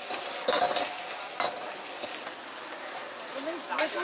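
Greens stir-frying in a hot wok with a steady sizzle, while a metal ladle scrapes and knocks against the wok: sharp clanks about a second in, again a moment later, and once near the end.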